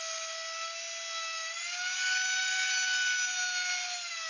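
Plunge router running and cutting through phenolic-resin-coated plywood, a steady high whine with hiss. Its pitch rises slightly about two seconds in and drops back near the end.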